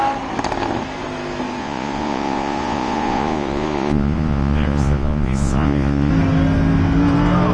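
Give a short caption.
Lamborghini Huracán LP610-4's naturally aspirated 5.2-litre V10 at full throttle. Its pitch climbs and drops back at each upshift several times in quick succession, holds at high, nearly steady revs at speed over constant road and wind noise.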